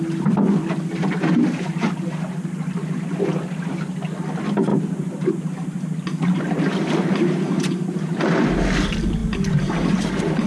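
Fishing boat's engine running with a steady low hum, with scattered sharp knocks and clicks.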